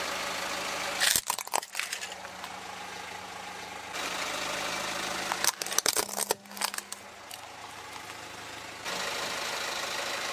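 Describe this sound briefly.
A car engine idling while plastic toys crack under its tyre, in a run of short cuts.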